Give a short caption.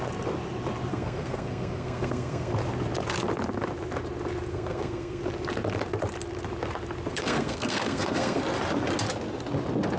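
Plastic duck decoys and gear knocking and rattling as they are handled at a pickup truck bed.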